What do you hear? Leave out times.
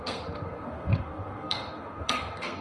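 A metal spoon clinking and scraping against a ceramic bowl while scooping soft meat filling: a series of irregular light taps.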